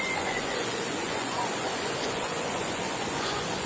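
Crickets chirping steadily at night, a continuous high-pitched trill.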